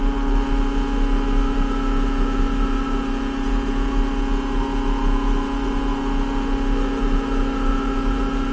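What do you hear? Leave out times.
Steady electrical hum made of several held tones, some wavering slowly in pitch, over an uneven low rumble.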